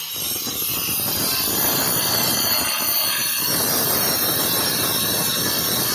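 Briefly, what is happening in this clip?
Handheld angle grinder running with its disc pressed against the edge of a granite stair tread, grinding the molded edge profile: a continuous high-pitched grinding screech.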